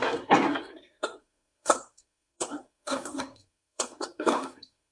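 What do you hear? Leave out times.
Twine being picked and cut from around a riding-mower deck's blade spindle with a hand tool.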